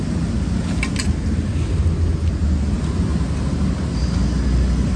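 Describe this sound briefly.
Steady low background rumble.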